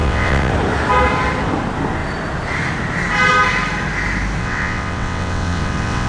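Road traffic rumbling steadily, with two short vehicle horn toots, about a second in and again about three and a half seconds in, the second louder.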